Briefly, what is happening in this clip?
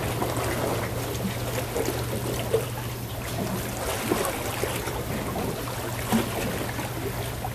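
Seawater trickling and lapping among shore rocks, with scattered small ticks, over a steady low hum.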